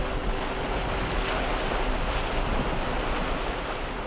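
Steady rushing wash of sea water and wind, with a few faint steady low notes held underneath.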